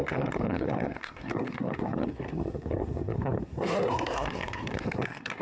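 Dense, irregular clicks and knocks, then a person's voice from about four seconds in.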